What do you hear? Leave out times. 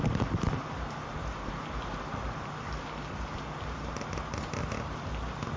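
Tropical-storm wind gusting hard against the microphone, with rain crackling on the waterproof camera housing.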